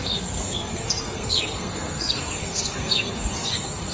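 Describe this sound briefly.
A flock of cedar waxwings calling.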